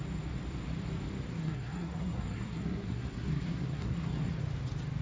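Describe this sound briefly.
A motor running with a steady low rumble.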